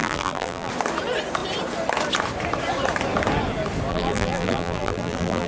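A paddleball rally: a small rubber ball knocked back and forth by solid paddles and off a concrete wall, in sharp irregular knocks, with players' shoes running on the court. Voices chatter in the background.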